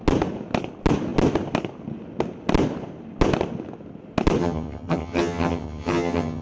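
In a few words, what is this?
firework cake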